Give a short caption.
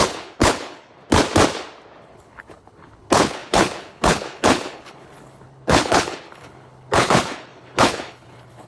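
Rifle shots fired in rapid pairs and short strings of three to five.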